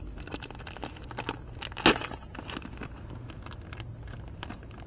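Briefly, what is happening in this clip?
Off-camera handling noise.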